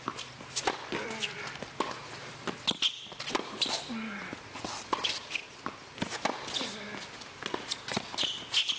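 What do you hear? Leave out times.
Tennis rally on a hard court.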